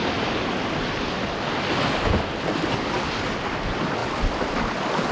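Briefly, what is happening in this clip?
Whitewater rushing around a canoe as it runs a river rapid, with wind rumbling on the microphone.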